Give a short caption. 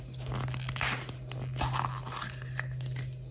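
Blind-bag toy packaging handled close up: plastic capsules clicking open, and paper and plastic wrappers crinkling and tearing.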